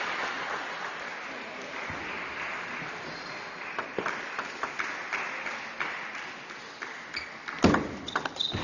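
Crowd applause dying away, then a table tennis ball tapping on the table a few times, and near the end a rally: quick sharp clicks of the ball off the paddles and table, the loudest a little past seven seconds in.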